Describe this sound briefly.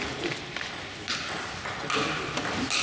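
Table tennis balls making sharp clicks on bats and tables, scattered through, in a large sports hall, with faint voices.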